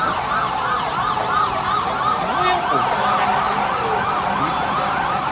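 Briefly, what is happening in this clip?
Several emergency-vehicle sirens sounding at once.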